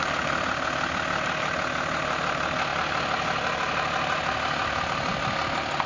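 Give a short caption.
Iveco flatbed lorry's diesel engine running steadily at low revs while the lorry manoeuvres slowly.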